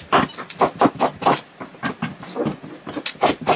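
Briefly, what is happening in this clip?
Knife chopping vegetables on a cutting board.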